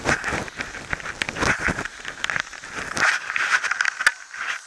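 Dog sled running over snow: irregular crunching and scraping of the runners with small knocks and rattles, and one sharp knock about four seconds in, after which it goes much quieter.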